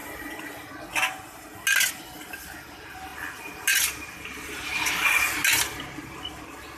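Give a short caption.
Metal spatula scraping and clanking against a large wok as fried noodles are stir-fried and tossed. About a dozen sharp, irregular clanks fall between stretches of scraping.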